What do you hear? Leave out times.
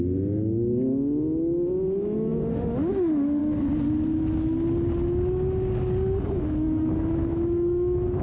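Motorcycle engine heard from the saddle, pulling up through the revs.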